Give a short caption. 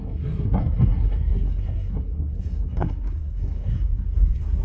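Water lapping against a small boat's hull, with a steady low rumble of wind on the microphone and scattered light clicks.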